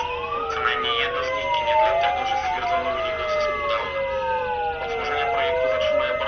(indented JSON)
{
  "title": "Piotra Maszyńskiego, Warszawa, Poland - Demonstration for womens rights",
  "date": "2018-03-23 13:21:00",
  "description": "Anti-abortion protestors in a sound battle with the Sirens.",
  "latitude": "52.23",
  "longitude": "21.03",
  "altitude": "111",
  "timezone": "Europe/Warsaw"
}